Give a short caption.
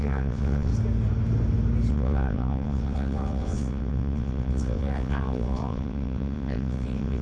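VDL DB300 double-decker bus on the move, heard from inside the upper deck.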